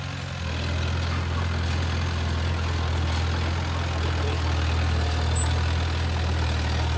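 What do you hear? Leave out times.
Bulldozer's diesel engine running steadily with a low drone, growing louder and easing off several times.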